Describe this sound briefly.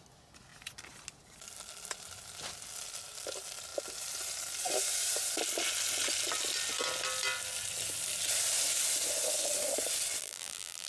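Food frying in butter in a metal pot over a wood-burning camp stove: a sizzle that builds up and grows loud, with clinks and scrapes of a utensil stirring in the pot.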